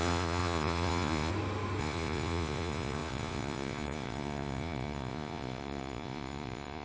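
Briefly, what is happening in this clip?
Class 150 Sprinter diesel multiple unit pulling into a station.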